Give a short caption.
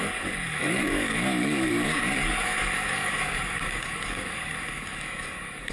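Honda CRF single-cylinder four-stroke motocross bike being ridden hard, its engine revving up and dropping back several times as the throttle opens and closes between corners, with a few sharp knocks from the rough track.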